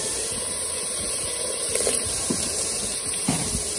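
Small shrimp frying in oil in a pot, making a steady sizzling hiss, with a light tick about two seconds in and again near three and a half seconds.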